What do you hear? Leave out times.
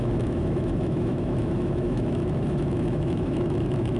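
Steady cabin noise of a Boeing 737 jetliner in level flight: the constant roar of the jet engines and air rushing past the fuselage, with a steady low hum.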